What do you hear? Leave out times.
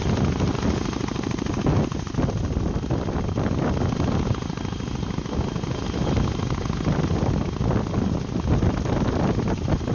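CH-46E Sea Knight tandem-rotor helicopter hovering.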